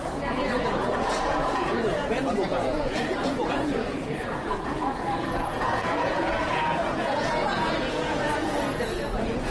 Caminando por la calle Calderería Nueva, Granada - Paisaje sonoro Calle Calderería Nueva
Calle Calderería Nueva, 18010 Granada.
Caminando calle abajo. Grabado con ZOOM-H1.